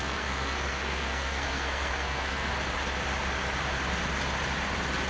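Steady engine and road noise inside a truck cab while driving: a low drone under an even hiss.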